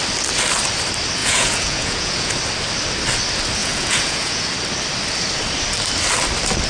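Steady high-pitched drone of insects, with scattered short rustles and light knocks.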